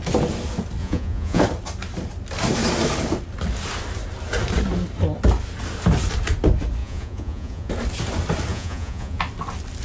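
Clear plastic bag rustling around the body of a new electric fan as it is lifted and handled, with a few hard knocks and thumps. The loudest knock comes about six seconds in.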